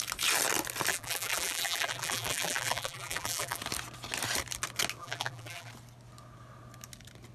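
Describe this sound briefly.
An Upper Deck Series 1 hockey card pack wrapper being torn open and crinkled. Scattered light crackles come first.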